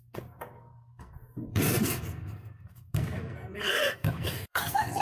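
A boy laughing, with a few faint scattered knocks before it.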